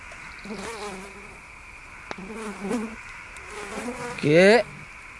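An insect buzzing in short wavering bursts over a steady high hum, with one louder rising buzz about four and a half seconds in.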